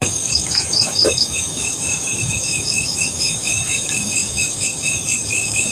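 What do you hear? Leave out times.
Insects chirping in short, repeated trains of high-pitched pulses.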